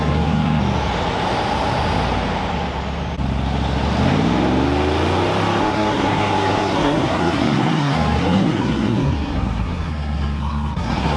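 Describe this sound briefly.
Truck engines running under heavy load as the rat rod tow rig pulls a stuck Kenworth diesel dump truck free, their pitch rising and falling again and again as the throttle is worked.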